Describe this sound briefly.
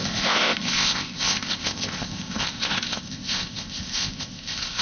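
Gloved hands handling the layers of a crisp baked flatbread on a wooden board: soft rustling and crinkling with many small crackles and light scrapes. A low hum runs underneath.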